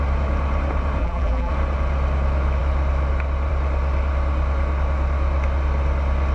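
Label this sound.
aircraft engine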